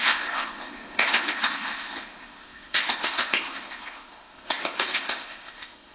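Vehicle-mounted machine gun on a Toyota FQ15 jeep firing short bursts of rapid shots, four bursts about every two seconds with the first already under way at the start. It sounds thin, played back through a television speaker.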